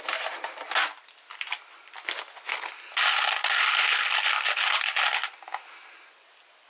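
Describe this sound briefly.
Rustling and crinkling of things being handled.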